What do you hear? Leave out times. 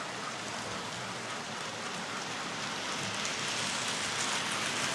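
Model trains running on the layout's track.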